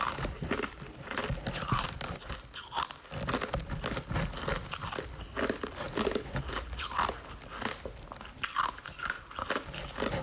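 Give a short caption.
Biting and chewing a frosty chunk of ice: an irregular, continuous run of sharp crunches and crackles as the ice is bitten off and ground between the teeth.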